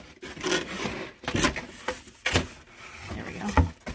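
Cardboard rubbing and scraping, with several sharp knocks, as a shipping box is turned over and a cardboard display carton is slid out of it.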